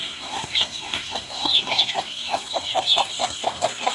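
Country chickens: one clucking in quick, even notes, several a second, with a few thin, high chick peeps over it.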